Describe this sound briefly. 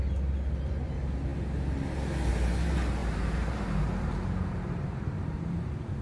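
Road traffic.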